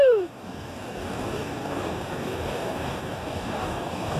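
Steady rushing of a river rapid, water pouring over rocks. In the first half second a person's long yelled 'whoa' slides down in pitch and ends.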